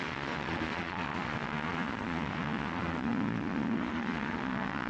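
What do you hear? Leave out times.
Steady road traffic: cars passing on an adjacent road, a continuous wash of tyre and engine noise.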